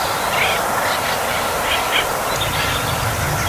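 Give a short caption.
Wild turkeys gobbling faintly in the distance: repeated rapid rattling gobbles from birds on the roost.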